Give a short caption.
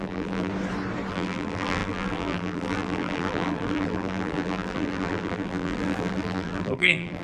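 A machine hum running steadily and evenly, a constant low drone over a hiss, like a motor running without change.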